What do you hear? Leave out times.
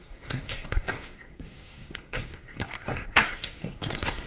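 Tarot cards being shuffled and handled by hand: a steady run of quick taps and clicks with a few brief papery swishes.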